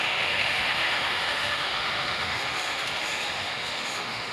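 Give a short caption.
Model train running past on the track: the locomotive's small motor and gears whirring, with wheels rolling on the rails.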